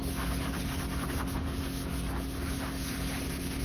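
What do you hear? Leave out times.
A cloth rag rubbing beeswax into the surface of a black walnut cutting board.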